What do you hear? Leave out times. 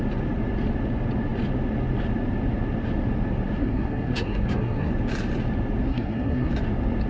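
Steady hum of a parked car's engine running.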